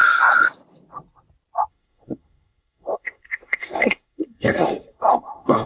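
A door opening at the start, with a brief high squeak. After a quiet stretch come scattered short knocks, taps and rustles of objects and papers being handled at a desk.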